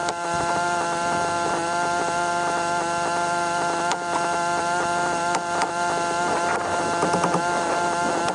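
Air compressor motor running with a steady hum. Near the end a different, lower buzz takes over for about a second.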